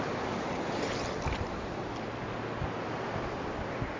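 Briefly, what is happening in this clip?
Seawater sloshing and lapping around a camera held at the surface by a swimmer.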